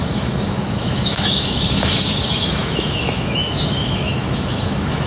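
Woodland birds singing, many short chirping notes, with one sharp click about a second in.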